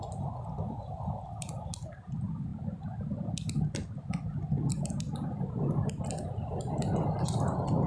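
Footsteps squelching on wet, muddy beach sand, over a steady low rumble of surf and wind, with scattered sharp clicks throughout.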